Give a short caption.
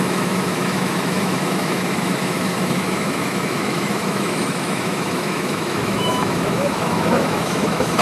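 Steady ambient background noise with a low, constant hum.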